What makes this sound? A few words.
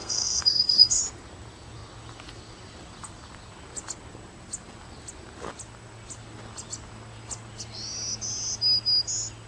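animal call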